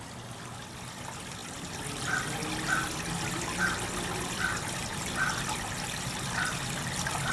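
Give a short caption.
Water fountain spraying through a soft-spray hose nozzle and falling back into a plastic basin.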